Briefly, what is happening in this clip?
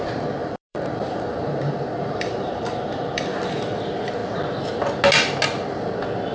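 Hands handling a bare laptop motherboard on a bench.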